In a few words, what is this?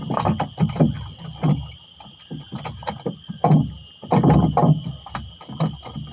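boat hull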